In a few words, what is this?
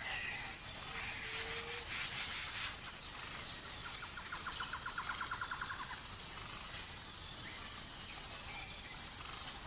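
insects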